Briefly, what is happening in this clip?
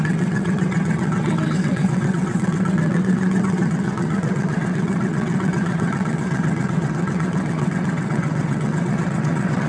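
Engine of an amphibious van-and-boat combination vehicle idling steadily.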